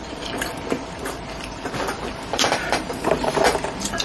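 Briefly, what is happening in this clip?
Eating ramen.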